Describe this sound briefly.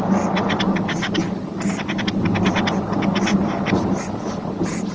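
Pen scratching faintly on sketchbook paper in runs of quick, short strokes, over a low steady hum.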